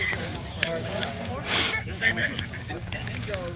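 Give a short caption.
Onlookers chattering in the background.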